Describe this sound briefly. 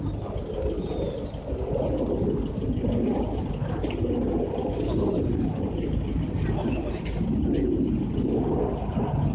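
Indistinct voices of several people talking outdoors, under a steady low rumble.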